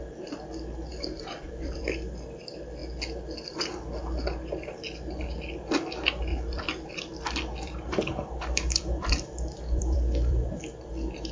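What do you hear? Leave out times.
Close-miked chewing of a crispy spicy fried-chicken sandwich topped with macaroni and cheese: a constant run of small wet clicks and smacks over soft jaw thuds.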